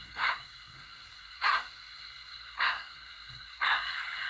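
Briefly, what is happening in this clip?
Accurascale GWR Manor 4-6-0 OO-gauge model's factory-fitted LokSound 5 sound decoder, heard through the model's small speaker, playing a steam locomotive pulling away.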